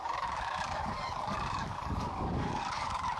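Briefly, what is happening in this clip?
Dense, continuous chorus of rolling, rattling calls from a large flock of sandhill cranes.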